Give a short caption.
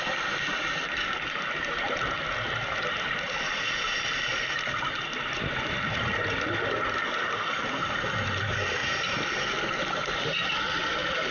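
Scuba diver breathing through a regulator underwater.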